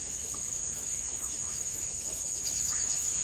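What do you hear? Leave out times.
Insects chirring in a steady high-pitched drone.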